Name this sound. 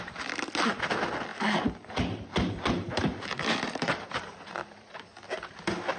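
slime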